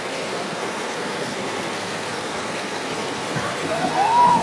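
River rapids rushing steadily over a low weir. Near the end a short high-pitched cry rises and falls over the water noise.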